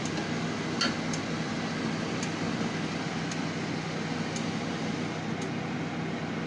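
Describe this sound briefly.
Oven fan running with a steady hum.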